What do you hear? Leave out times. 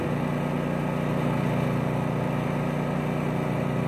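Cub Cadet zero-turn riding mower's engine running steadily at a constant pitch.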